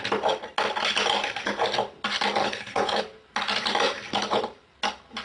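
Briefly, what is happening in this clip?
Rapid plastic-and-metal clicking and clacking of an UpLULA pistol magazine loader as .45 cartridges are pressed one after another into a pistol magazine.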